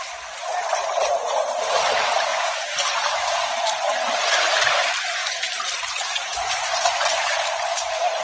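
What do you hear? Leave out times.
Kenai River water rushing past in a steady hiss, with a few faint clicks.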